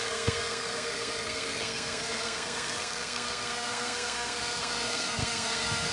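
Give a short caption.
Multirotor drone flying overhead: its propellers give a steady whine in several tones that waver slightly in pitch, growing gradually louder as it comes nearer.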